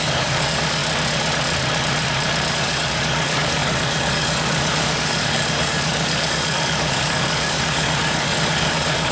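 Ford 800 tractor's four-cylinder engine idling steadily with its valve cover off, the valve train exposed. The hammering the owner was chasing is not plain: he says he doesn't really hear that noise now.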